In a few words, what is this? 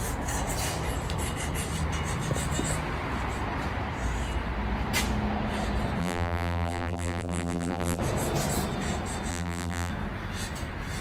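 pencil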